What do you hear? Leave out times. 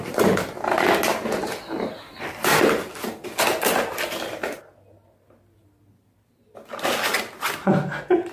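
A cardboard parcel being opened by hand: a key scraping along the packing tape and the box flaps ripped open, a long run of dense scratching and tearing noises.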